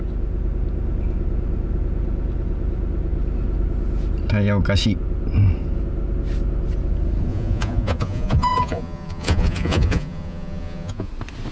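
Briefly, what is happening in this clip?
Steady low hum of a Lexus GX460's V8 engine and drivetrain inside the car's cabin, running at around 1,000 rpm.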